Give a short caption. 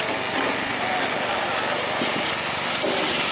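Montaz Mautino basket lift running into a station, heard from inside a basket.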